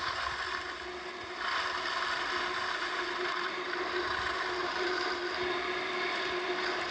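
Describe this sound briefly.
Sliding down a groomed ski run: edges hissing and scraping over packed snow, with wind rushing on the microphone. The noise swells and fades through the turns.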